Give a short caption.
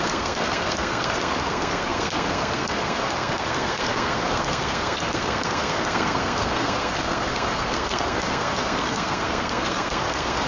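Steady rain-like hiss with scattered small, sharp ticks.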